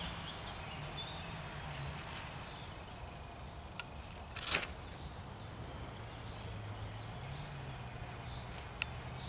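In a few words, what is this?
ferro rod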